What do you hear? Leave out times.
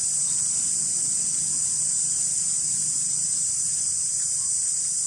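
Loud chorus of insects: a steady high-pitched drone that does not let up, over a low steady hum.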